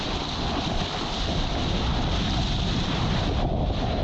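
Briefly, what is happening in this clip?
Seawater rushing and splashing at close range as a surfer paddles through the water on a surfboard, with wind buffeting the microphone; a steady, dense rush.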